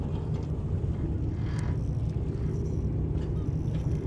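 Steady low rumble of the boat's engine running. A few faint clicks come near the end.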